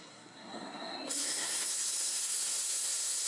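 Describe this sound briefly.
Double-shaft automatic roll cutting machine slicing tape rolls in a repeating cycle.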